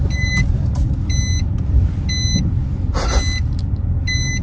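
A car's in-cabin alert beeping steadily about once a second, each beep short and high, while the car is being parked. Underneath is the low steady rumble of the car's engine and road noise.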